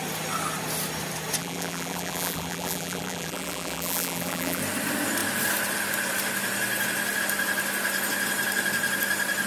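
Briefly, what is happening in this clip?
Workshop machine tool running, a steady motor hum under a high cutting whine.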